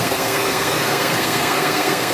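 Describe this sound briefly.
Metal lathe running and facing a steel gear blank: a steady machine drone with cutting noise.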